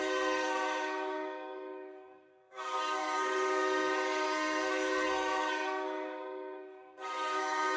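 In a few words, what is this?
goal horn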